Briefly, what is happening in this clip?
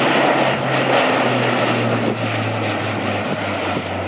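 RAF Lockheed C-130J Hercules four-engine turboprop flying low past, its engine and propeller drone swelling as it approaches.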